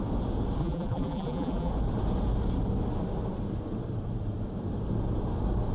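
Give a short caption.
Automatic car wash heard from inside the car: a steady low rush of water spray and machinery on the body.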